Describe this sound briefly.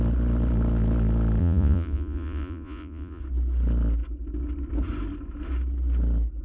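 ATV engine running steadily under throttle close to the front-rack-mounted camera, with rattle from the mount.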